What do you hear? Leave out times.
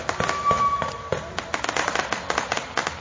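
Fireworks going off.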